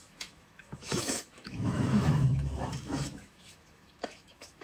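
Close-miked chewing and lip smacking of soft braised pork belly, with a few sharp mouth clicks, and a louder low rumble lasting about a second and a half in the middle.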